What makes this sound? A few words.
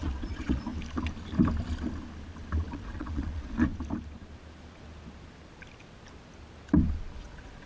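kayak paddle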